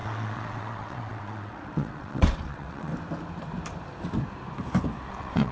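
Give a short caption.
Steady outdoor traffic hum.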